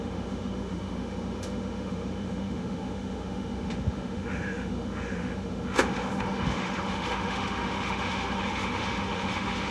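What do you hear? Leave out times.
Zetor Crystal 8011 tractor's diesel engine cold-starting: a steady low hum and a few clicks.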